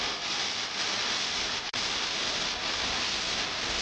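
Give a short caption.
A steady rushing hiss, strongest in the high range, with many small crackles through it and a slowly wavering level.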